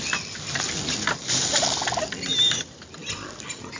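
Dry grass rustling and crackling with scattered clicks as someone moves through it. About two seconds in comes a brief, fast rattling animal call.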